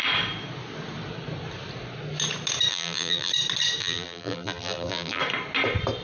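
Metal spoon clinking and scraping against small ceramic dishes and a stainless steel mixing bowl as ingredients are tipped into flour and stirred. The clinks come in clusters of quick sharp taps: a short one near the start, then two longer runs through the middle and toward the end.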